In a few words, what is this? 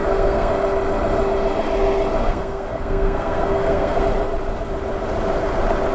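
e-bike motor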